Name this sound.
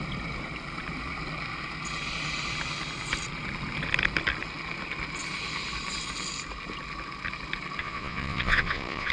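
boat horn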